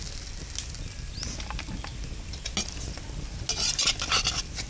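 Metal spatula stirring chicken in a kadai: faint scraping with a few light clinks, most of them bunched together about four seconds in.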